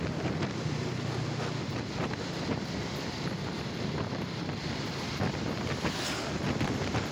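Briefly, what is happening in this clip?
Wind rushing over the microphone mixed with the motorcycle's engine and tyre noise at road speed.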